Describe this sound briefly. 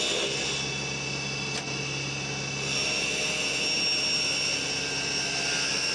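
Automatic wood copy lathe running, its back knife shaving a spinning wooden chisel-handle blank. The machine noise is steady, with several held tones over the scraping of the cut.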